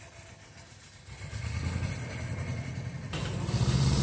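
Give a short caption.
Riding lawn tractor's small engine running as it works to roll a pickup truck back.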